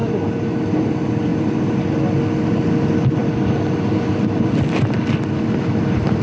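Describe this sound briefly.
Aircraft running on the apron: a steady engine noise with a steady hum under it.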